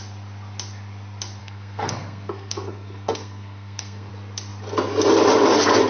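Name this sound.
strobe light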